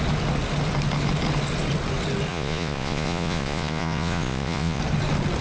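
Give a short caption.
Bicycle rolling over paving stones, picked up through the bike-mounted camera as a steady low rumble and hum of tyres and frame vibration, with a few light rattles.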